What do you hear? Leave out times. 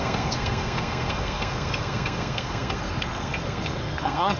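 Semi-truck cab interior while driving: a steady low engine and road rumble.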